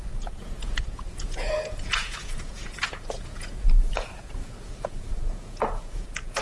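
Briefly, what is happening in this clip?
Scattered clicks, taps and rustles of papers and objects being handled at a courtroom lectern microphone.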